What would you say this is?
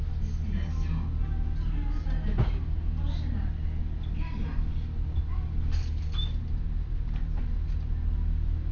Soundscapes > Other
250710 09h51-10h50 Albi - TLS
Subject : Traveling from Albi to Toulouse, ambience inside the train. Sitting backwards to the ride, rows of seats to my left side. Waggon entrance infront of me (every time except arrival, right door opened) toilets behind me. Starting at 09h51 finishing and arriving at 10h50, train's announced arrival time 10h53. Train 870005 Date YMD : 2025 July 10. Location : In train Occitanie France. Soundman OKM 1 Weather : Processing : Trimmed in Audacity.
TLS, FR-AV2, travel, Juillet, OKM1, Tascam, France, summer, SNCF, field-recording, Albi, 2025, Train, July, vehicle-ambience, Toulouse, Soundman, Binaural